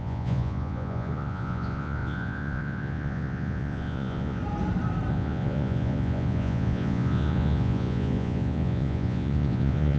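City road traffic of motor scooters, motorcycles and cars driving past close by: a steady mix of small engines and tyre noise that grows gradually louder as more vehicles approach.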